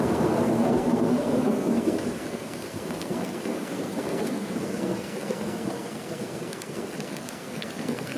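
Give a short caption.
Steady rain falling.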